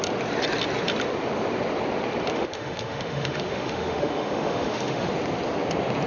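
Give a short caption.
Steady rush of river water running over shallow rocks.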